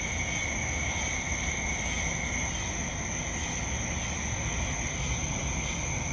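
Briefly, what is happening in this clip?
Night chorus of crickets and other insects.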